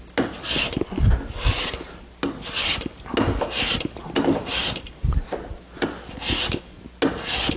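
Hand plane skimming a wooden board: a series of hissing cutting strokes, roughly one a second, as the iron takes thin shavings. There is a low knock about half a second in.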